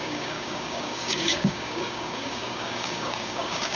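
A savannah monitor chewing a mouthful of hard-boiled egg yolk: a short run of wet jaw clicks and smacks about one and a half seconds in, then a few fainter clicks near the end, over a steady hiss.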